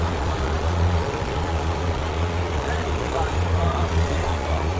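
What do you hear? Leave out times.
Speedboat engine running steadily under way: a constant low drone with the rush of water and wind past the hull.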